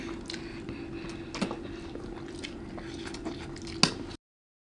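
Spoons and a fork clicking and scraping on a shared plate of rice and vegetables as children eat, over a steady low hum. The loudest clink comes about four seconds in, and the sound then cuts off abruptly.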